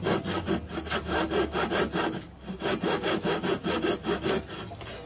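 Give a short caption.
Handsaw cutting a wooden board in quick, even back-and-forth strokes.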